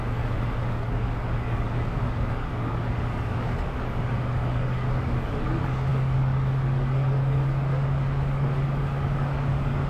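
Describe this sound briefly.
Steady in-flight cockpit noise of a Bombardier Challenger 350 business jet: the rush of air and engine noise.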